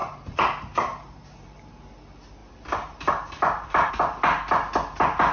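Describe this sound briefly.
Kitchen knife mincing garlic on a bamboo cutting board.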